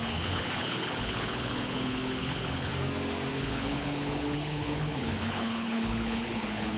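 Diesel pickup engine running hard under load on a chassis dynamometer, with the steady drone of the engine and rollers. The pitch steps once about four and a half seconds in.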